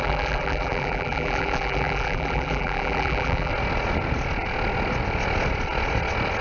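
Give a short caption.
FPV model aircraft's motor and propeller running at a steady whine, heard from the onboard camera, with wind rumble on the microphone.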